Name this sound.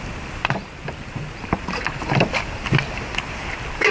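pouring water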